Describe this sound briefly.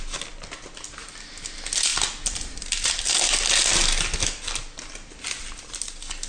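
Trading-card pack wrappers being torn open and crinkled by hand.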